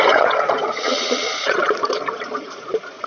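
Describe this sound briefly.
Scuba diver breathing through a regulator underwater.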